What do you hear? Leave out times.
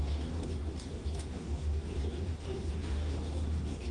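Close handling noises from a pedicure technician's gloved hands and a plastic bottle: rubbing and rustling with scattered small clicks, over a steady low hum.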